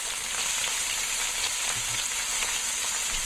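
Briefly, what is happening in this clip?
Pieces of blanched mutton frying in hot oil: a steady sizzle with scattered crackles.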